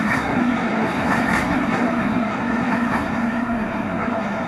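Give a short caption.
Deltic diesel locomotive and its coaches going past, the Napier Deltic engine holding a steady droning note over the rumble and clatter of carriage wheels on the rails.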